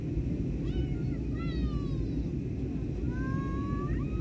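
Steady low rumble of jet engines and airflow heard inside a jet airliner's cabin in flight. High, wavering pitched sounds rise over it twice, about a second in and again from about three seconds in.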